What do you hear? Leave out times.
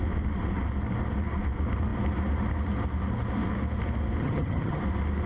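CFM Shadow microlight's engine and propeller running steadily through the take-off run and lift-off.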